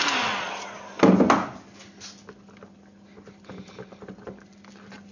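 Heat gun blowing, then switched off, its whine falling and fading within the first second. A loud knock about a second in as it is set down, then light taps and scrapes of a wooden stick stirring epoxy resin in a tin can.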